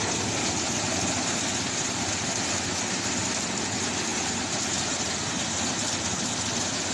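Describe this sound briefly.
Engine-driven rice thresher running steadily.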